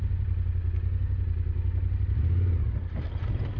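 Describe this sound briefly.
Yamaha Ténéré 700's 689 cc parallel-twin engine running steadily as the bike rides a rough dirt track, with scattered knocks and rattles from the bike jolting over the ground.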